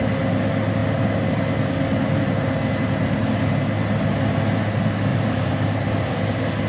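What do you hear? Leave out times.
Heavy harvesting machine, likely a combine harvester, with its engine running steadily.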